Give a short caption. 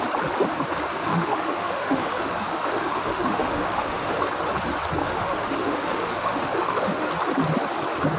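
Rocky mountain stream flowing over boulders in small cascades: a steady rush of water with small irregular splashes.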